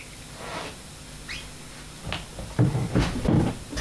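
Bumps, knocks and cloth rustling from a person moving close to the microphone and settling into a chair. The loudest knocks come about three seconds in.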